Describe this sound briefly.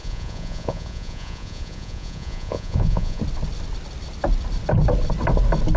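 Irregular taps, clicks and knocks from handling on a kayak as an angler lands a largemouth bass and holds it up.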